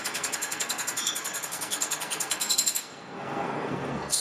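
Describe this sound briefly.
Demolition chipping hammer breaking concrete overhead, in long runs of rapid, even hammering separated by short pauses.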